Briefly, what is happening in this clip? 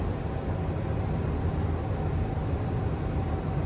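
Steady low rumble inside an Airbus A350-900 flight deck on final approach: airflow noise and the hum of its engines, with a faint steady tone above it.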